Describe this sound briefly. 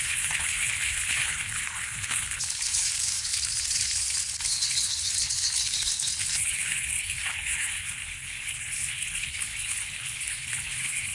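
Beef and vegetables sizzling in a nonstick frying pan as they are stir-fried, with light clicks and scrapes of a metal spatula against the pan.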